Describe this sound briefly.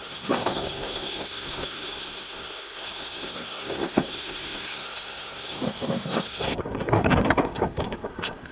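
Oxy-fuel torch flame hissing steadily while it heats a seized hoist cylinder rod fitting, to expand the fitting and free the rod.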